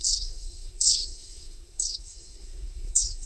Lithuania, Utena, birds in winter
some birdie caught on the way
15 December 2010